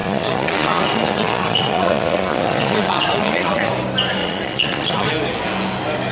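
Busy badminton hall: voices from around the courts, sharp racket strikes on shuttlecocks and short high squeaks, over a steady low hum.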